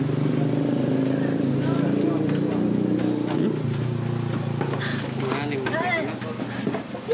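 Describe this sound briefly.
Several people talking, with scattered clicks and knocks from handling durians on a wooden table.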